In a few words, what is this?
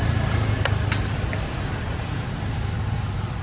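ambient rumble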